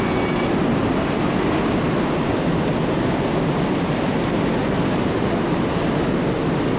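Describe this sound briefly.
Steady rush of wind and sea from a large ferry under way, with wind buffeting the microphone.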